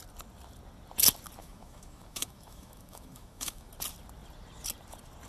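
Rabbits biting and crunching raw carrots: about five short, sharp crunches spread out, the loudest about a second in.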